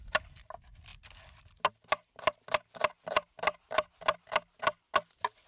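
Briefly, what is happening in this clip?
Chef's knife chopping a red onion on a wooden cutting board.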